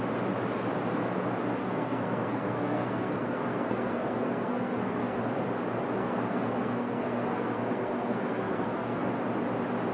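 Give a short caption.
A steady mechanical hum with hiss, carrying a few low steady tones and no distinct events.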